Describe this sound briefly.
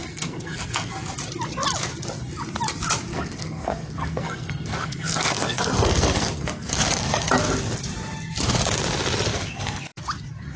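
Game birds and rabbits feeding on grain scattered on concrete: irregular small taps and clicks of beaks pecking at the seed, with a few louder rustling bursts.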